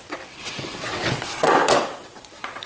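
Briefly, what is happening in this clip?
Hand tools clicking, scraping and knocking against a CPAP machine's plastic housing and the wooden workbench as the case is taken apart with pliers and a screwdriver.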